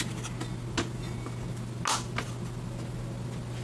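A few light clacks of thin laser-cut wooden pieces being picked up and set down on a wooden tabletop, the sharpest one about two seconds in, over a steady low hum.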